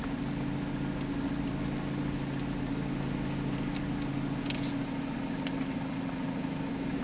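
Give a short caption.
Steady low hum of an idling vehicle engine, with a few faint clicks.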